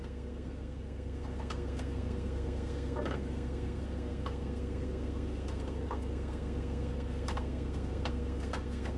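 A steady low hum, with a few faint small clicks of metal screws and parts being handled and tried in a screw terminal block on a metal panel.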